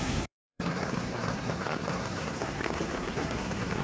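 Heavy rain falling on wet ground, a steady hiss dotted with the ticks of many drops. The sound cuts out completely for a moment shortly after the start, then the rain carries on.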